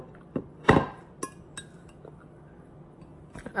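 A plate and fork being handled and set down on a table: a handful of short clinks and knocks in the first two seconds, the loudest about a second in.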